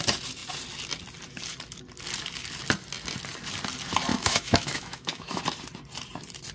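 Paper and plastic packaging handled and crinkled by hand, with many irregular sharp crackles and clicks as it is opened.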